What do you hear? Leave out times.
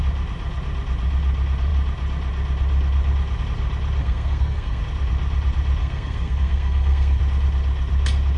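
Heavy diesel engine idling steadily, under a low rumble that swells and fades.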